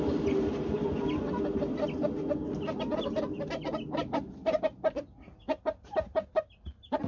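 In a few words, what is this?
chicken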